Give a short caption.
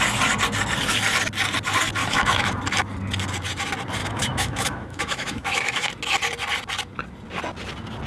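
Fine abrasive paper rubbed by hand in quick strokes over the metal inner seating ring of an old FIAMM air horn, cleaning the surface the diaphragm plate seals against.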